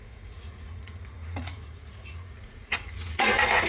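A few light clicks of a steel spoon as soaked rice is scraped from a steel bowl, then, about three and a half seconds in, louder clattering and scraping of the spoon stirring the rice into watery masala in a pressure cooker.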